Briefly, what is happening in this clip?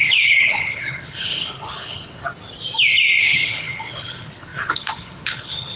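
A bird calling.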